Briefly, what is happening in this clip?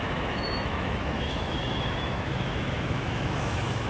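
Flash-flood torrent of muddy water rushing steadily, a river swollen by a cloudburst.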